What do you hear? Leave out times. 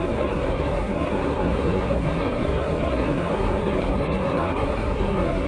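Steady noise of an aircraft in flight, engines and rushing air, with a constant mid-pitched hum that does not change.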